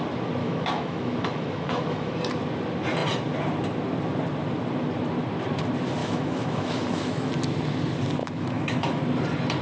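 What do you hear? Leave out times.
Steady drone of commercial kitchen equipment.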